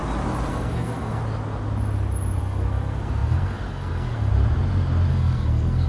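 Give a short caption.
Road traffic ambience: a steady low rumble of vehicles.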